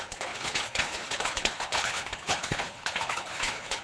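Hailstorm: large hailstones pelting down, a dense, irregular clatter of sharp hits over a steady hiss.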